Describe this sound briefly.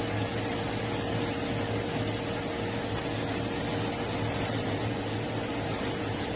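Tracked diamond wire saw machine running steadily as it cuts through reinforced concrete, with a constant machine drone.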